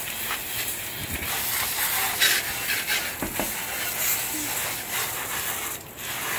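Garden hose spray nozzle spraying water onto a car's rear glass, a steady hiss and spatter that briefly drops out about six seconds in.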